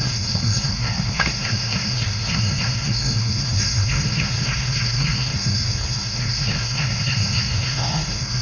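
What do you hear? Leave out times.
Forest insect chorus: a steady high-pitched drone.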